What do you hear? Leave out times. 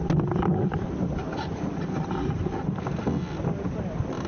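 Wind and water rushing past a sailboat's hull as it sails fast downwind.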